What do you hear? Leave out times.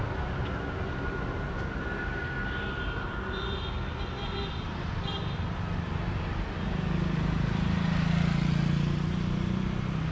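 Street traffic: two-wheeler engines running as scooters and motorbikes pass on the road, over a steady road hum.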